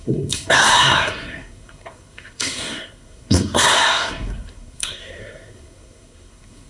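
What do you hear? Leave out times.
A person drinking from a glass, heard close up: swallows with small mouth clicks, and several short breathy exhales between sips.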